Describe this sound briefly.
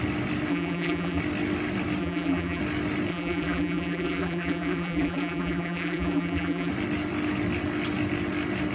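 Bendix 7148 washing machine running with a steady motor hum, one constant tone over an even mechanical noise, without a break or change in speed.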